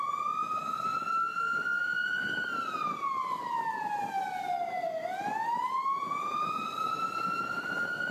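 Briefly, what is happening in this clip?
Vehicle siren in a slow wail.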